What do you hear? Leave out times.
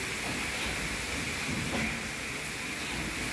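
PS Waverley's three-cylinder triple-expansion steam engine running steadily, its cranks and rods turning the paddle wheels with an even, rhythmic mechanical beat.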